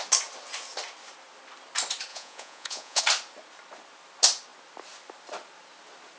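Scattered short rustles and clicks of fabric bedding and handling, a dozen or so irregular sounds with the sharpest about four and a half seconds in, and quiet gaps between.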